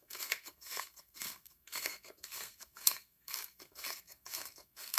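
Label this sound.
pepper mill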